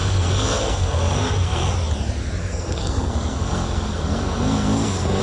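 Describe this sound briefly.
Quad (ATV) engines running and revving as the quads push through deep mud and slush.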